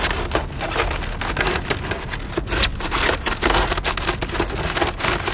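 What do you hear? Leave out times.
Crumpled aluminium foil crackling and rustling as it is scraped and handled. After a pause comes a series of separate sharp metallic clinks, some ringing briefly.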